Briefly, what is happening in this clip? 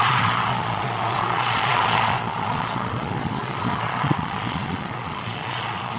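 New Holland CX8040 combine harvester working in standing wheat: a steady engine drone with the running hum of its machinery.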